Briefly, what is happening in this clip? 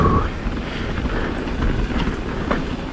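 Pivot Firebird enduro mountain bike descending a dirt trail, heard from a helmet chin-mounted camera: tyres rumbling over the ground, wind buffeting the microphone, and frequent knocks and rattles from the bike over bumps.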